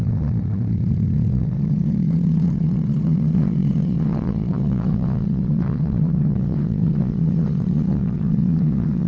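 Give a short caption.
Motorcycle engine running steadily at cruising speed in fourth gear, heard from on the bike itself as an even, low drone.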